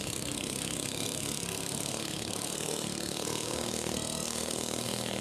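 Motorboat engine running steadily as the boat crosses the channel throwing spray, with a slight rise in pitch midway; the sound cuts off suddenly near the end.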